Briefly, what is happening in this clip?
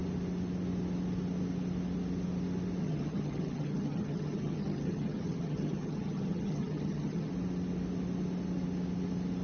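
Aircraft engines droning steadily in flight, heard from inside the passenger cabin: one unchanging low hum over a rushing noise.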